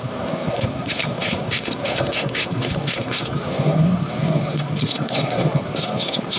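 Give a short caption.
Whittling knife slicing thin shavings off a small hand-held wood carving: a long run of short, crisp cuts and scrapes, often several in quick succession.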